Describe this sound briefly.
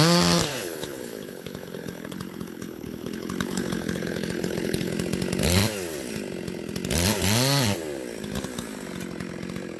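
Husqvarna 254XP two-stroke chainsaw, rebuilt and muffler-modded, idling and blipped up to full revs and back a few times.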